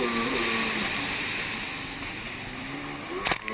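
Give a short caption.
Racing jet ski engine running hard, its pitch stepping up and down again and again as the throttle is worked, over a rush of wind and spray.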